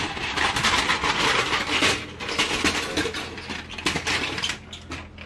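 Thin steel plate panels of a knock-down mini charcoal grill clattering and scraping against each other as they are handled and pulled apart, with many quick metallic clicks, busiest in the first half.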